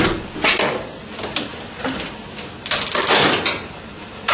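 A refrigerator door shut with a knock, then kitchen handling sounds: a light click, a short rattling scrape about three seconds in, and another sharp knock near the end as pots are handled at a gas stove.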